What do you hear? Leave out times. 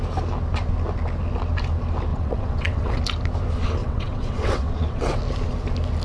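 A person chewing and biting food eaten by hand, close to the microphone, with many short clicks and crunches scattered throughout. A steady low hum runs underneath.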